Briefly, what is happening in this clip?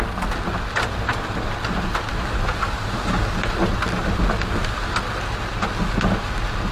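Car driving on a wet road in the rain: a steady low rumble of engine and tyres.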